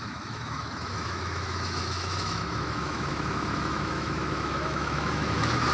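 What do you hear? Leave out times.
Vehicle engines running under load while an SUV tows a stuck pickup truck out of a ditch on a rope.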